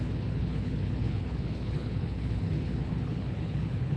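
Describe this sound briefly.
Airliner cabin noise on landing.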